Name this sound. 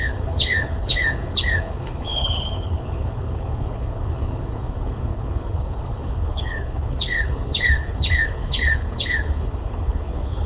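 songbird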